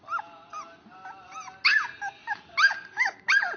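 Yellow Labrador puppy giving a run of short, high-pitched yips and whines, each rising and falling in pitch, getting louder about one and a half seconds in.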